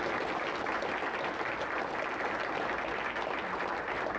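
An audience applauding, many hands clapping steadily and loudly.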